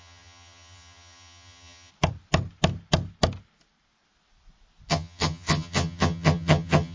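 Hammer driving nails into a wooden plank door: five quick strikes about two seconds in, a pause, then a run of about eight strikes at roughly four a second.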